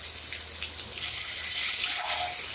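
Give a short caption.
Masala-coated steamed egg rounds sizzling steadily in hot oil in a nonstick frying pan, with a few scrapes and taps of a wooden spatula as they are turned over.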